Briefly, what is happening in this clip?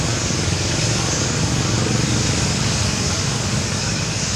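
Steady low rumble of motor vehicle traffic, unbroken throughout.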